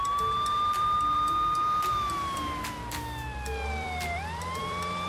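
Police car siren wailing. The tone rises and holds, then falls slowly, and about four seconds in it sweeps sharply back up and holds again.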